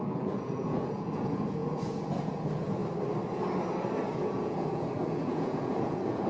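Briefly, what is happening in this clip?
A 1928 Milan-built Peter Witt electric streetcar pulling away and running along the rails, heard from inside the car.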